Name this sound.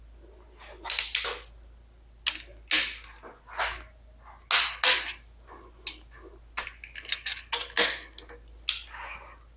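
torque wrench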